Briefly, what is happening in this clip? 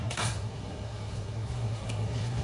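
Steamed oysters in the shell clacking against one another and the metal pot as a gloved hand picks through the pile.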